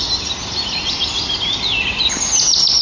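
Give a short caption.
Several birds chirping and singing, short calls and trills overlapping.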